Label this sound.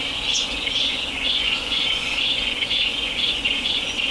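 animal chorus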